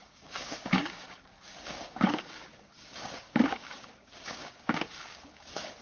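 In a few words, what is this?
water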